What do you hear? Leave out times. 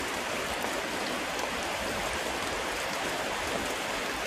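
Steady light rain falling on forest undergrowth: an even hiss with scattered small drips.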